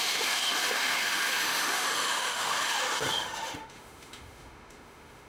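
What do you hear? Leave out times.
Sun Joe reel lawn mower's spinning reel blades whirring and clicking as it is pushed through grass.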